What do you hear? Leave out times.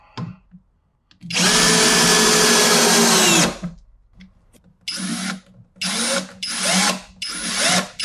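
Battery-powered drill driving woodscrews into plywood and 2x4 lumber.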